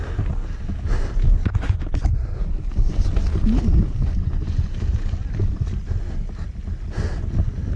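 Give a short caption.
Mountain bike riding fast down a rocky dirt trail: wind buffeting the camera microphone over tyres rolling on dirt, with frequent knocks and rattles from the bike over rocks and roots.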